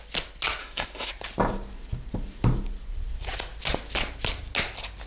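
A deck of cards being shuffled by hand: a quick, irregular run of crisp card snaps and flicks.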